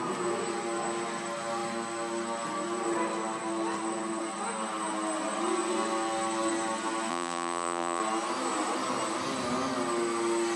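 Steady hum of small electric model-aircraft motors and propellers: a depron Yak 54 indoor aerobatic plane on a 7x4 slow-fly prop, with a small RC helicopter also running. The pitch wavers for a couple of seconds near the end.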